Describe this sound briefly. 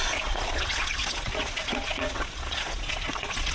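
Wet handling of catfish in a shallow muddy puddle.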